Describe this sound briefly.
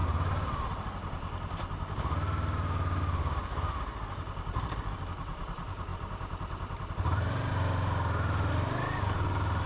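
Honda CBR500R's 471 cc parallel-twin engine running at low city speeds, heard from a camera mounted on the tank; the revs rise and fall with throttle and gear changes.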